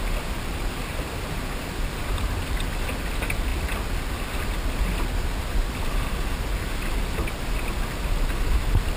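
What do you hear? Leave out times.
Water washing and lapping along the hull of a small sailing dinghy under way, over a low rumble.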